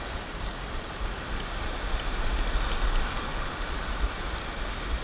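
Wind buffeting the microphone over the steady wash of small waves breaking on a rocky reef.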